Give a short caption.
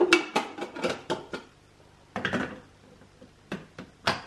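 Hard plastic clicks and clattering knocks as the parts of a Nespresso Vertuo Next coffee machine are handled.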